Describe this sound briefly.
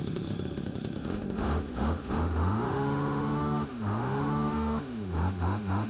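Small two-stroke engine of a Shindaiwa backpack pole saw running.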